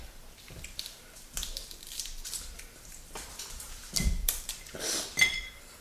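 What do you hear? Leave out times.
Eating at the table: hands handling lettuce leaves and food, chewing, and small clicks of dishes and cutlery.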